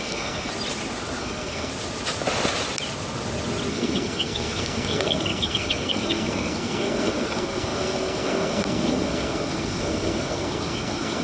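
Hens making soft, low murmuring sounds, with a run of short high chirps in the middle and a sharp click about two and a half seconds in.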